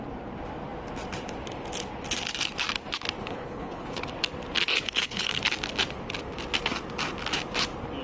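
Packing tape and plastic wrapping being ripped and peeled off a cardboard shipping box: irregular bursts of crinkling and tearing, loudest about halfway through.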